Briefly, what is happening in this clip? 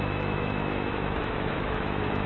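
ZMR-250 FPV quadcopter's motors and propellers running steadily, their pitch wavering slightly with throttle, heard through the onboard camera's microphone with a loud hiss, a steady high whine and a low buzzing hum.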